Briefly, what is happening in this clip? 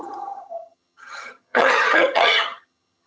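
A person coughing.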